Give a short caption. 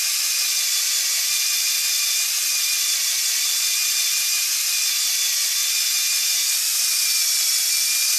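The LEGO 8110 Unimog's M motor driving the winch through its gearing, running steadily with a high whine as it reels in the winch string under load. The winch is not strong enough to pull the truck up.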